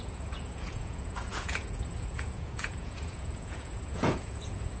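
Light clicks and taps of metal being handled as gloved hands work at a copper-wound alternator rotor clamped in a bench vise, with one sharper knock about four seconds in.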